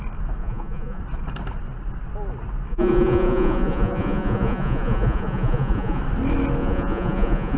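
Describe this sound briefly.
Car engines accelerating hard, heard from inside a car's cabin. The revs climb and drop back with gear changes in two hard pulls.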